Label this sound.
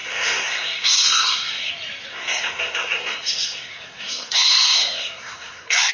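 parrot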